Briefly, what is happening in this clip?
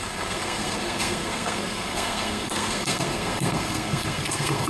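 Scattered small clicks and taps of a smartphone's metal frame and parts being handled during reassembly, with a precision screwdriver picked up and put to a screw.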